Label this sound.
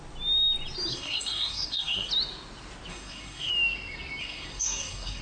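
bird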